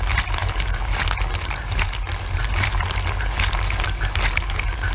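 Dishwasher mid-cycle heard from inside the tub: water jets from the rotating spray arm spattering and crackling against the surfaces, over a steady low hum of the wash pump.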